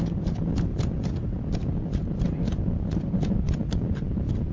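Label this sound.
kitchen knife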